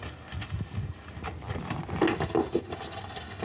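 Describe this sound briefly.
Rummaging through a desk and drawers: small objects moved and set down with scattered knocks and clicks, and paper and packaging rustling.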